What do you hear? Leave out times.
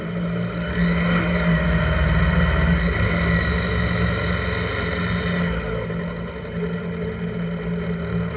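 1983 Honda GL1100 Gold Wing's flat-four engine running steadily at road speed, heard with mechanical noise from the bike.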